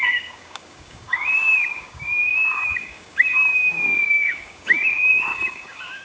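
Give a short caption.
Coyote distress yelps: about eight drawn-out high-pitched calls in a row, each arching and several breaking off with a falling tail.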